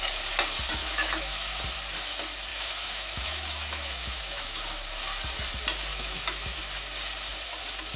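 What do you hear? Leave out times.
Sliced onions sizzling as they fry in an aluminium pressure cooker, stirred with a steel ladle that scrapes and clicks against the pan now and then.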